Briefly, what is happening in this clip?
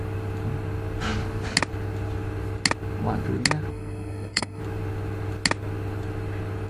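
Computer mouse clicking.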